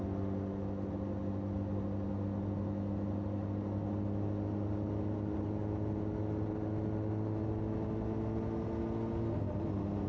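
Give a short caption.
Benelli 502C's 500 cc parallel-twin engine through its stock exhaust, heard from the rider's seat as the bike pulls along.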